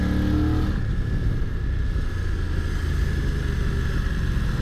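Motorcycle's parallel-twin engine running at a steady throttle through a corner, its note held even, under strong wind rush on the helmet-mounted microphone.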